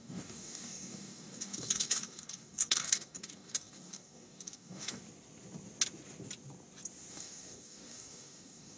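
Small metal objects jingling and clicking as they are handled, in a dense burst about one and a half to three seconds in, then a few scattered clicks.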